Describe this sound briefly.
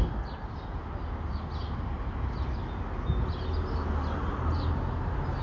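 Songbirds chirping, a quick run of short falling calls repeated all through, over a low steady rumble.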